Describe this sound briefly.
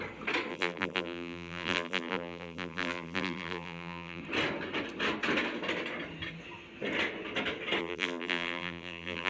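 Hyundai long-boom excavator working: its diesel engine and hydraulics run steadily under load while the bucket scrapes and clatters again and again against rocky soil and stones.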